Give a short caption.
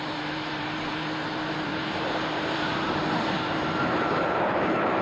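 Boeing 757-200's jet engines on the landing rollout just after touchdown.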